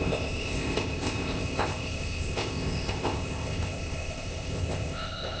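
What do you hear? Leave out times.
New York City subway L train running along the track with a loud, steady rumble and frequent clicks of wheels over rail joints, while its wheels squeal in long, steady high tones that step in pitch.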